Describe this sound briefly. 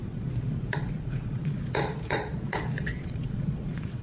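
Kitchen knife chopping green onions on a wooden cutting board.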